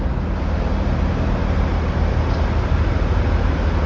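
Construction machinery engine running steadily at idle: a constant low hum under an even hiss, with no change in pitch or level.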